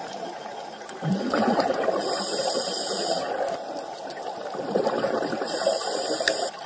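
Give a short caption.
Scuba diver breathing through a regulator underwater.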